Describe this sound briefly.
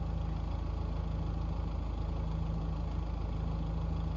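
Tractor engine idling steadily, with a slow, even throb in its hum.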